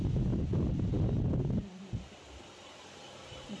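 Loud rustling and rubbing right on the microphone for about two seconds, as a German Shepherd's head and fur press against the phone. It then drops to a quiet background.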